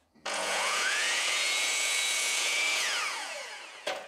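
Sliding miter saw motor switched on: it winds up to speed with a rising whine, runs steadily for about two seconds, then is switched off and winds down with falling pitch. A short knock comes near the end.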